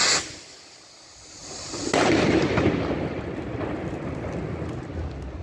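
Ground firecrackers going off: a short sharp burst at the start, a brief lull, then a loud bang about two seconds in followed by a long fading rumble and crackle.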